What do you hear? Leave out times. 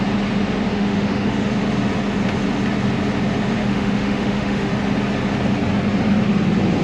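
Tractor engine and grain-cart unloading auger running steadily, heard from inside the cab while shelled corn pours from the auger spout into a truck trailer.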